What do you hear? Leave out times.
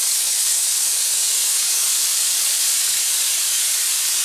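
N gauge model trains running on the layout track: a steady loud hiss of wheels rolling on the rails with a faint, even motor whine underneath.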